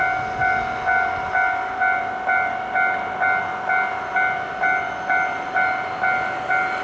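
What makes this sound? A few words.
level crossing bell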